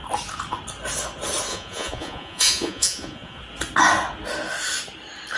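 Close-up eating sounds: chewing and sharp, hissing breaths through the mouth, the heat of dalle chilli making her gasp. A sharp click about two and a half seconds in and another just after.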